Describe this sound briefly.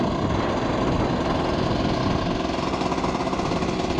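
KTM dirt bike engine running while the bike is ridden along the road, a rapid steady pulsing with a rushing low rumble of wind on the microphone. The engine is still being run in.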